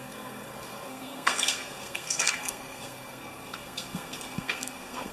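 Footsteps crunching and scraping over rubble and debris on a bare floor, with two louder steps near the middle and lighter scuffs afterwards.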